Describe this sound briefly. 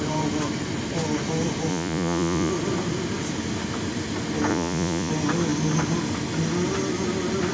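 Hotpoint front-loading washing machine on its spin cycle, the drum running fast with a steady rumble.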